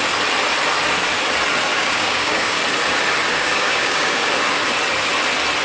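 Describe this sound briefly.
Hand-held hair dryer running steadily while blow-drying hair, a continuous even rush of air.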